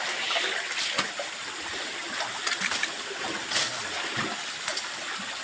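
Shallow forest stream running and splashing over rocks, with scattered knocks and rustles close by.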